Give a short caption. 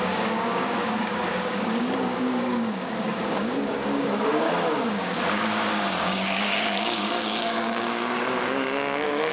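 Porsche 997 GT3 Cup race cars' flat-six engines. One engine holds a steady low note while others rev up and fall back several times, the pitch rising and dropping as the cars pull away.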